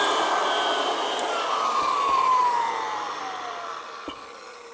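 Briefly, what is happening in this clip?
Floor edger sander running with its rubber pad grinding against an abrasive, dressing the pad flat so that it contacts evenly and the edger won't bounce.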